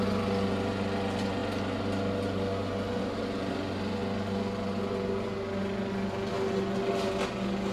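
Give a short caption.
Walk-behind gas lawn mower engine running steadily.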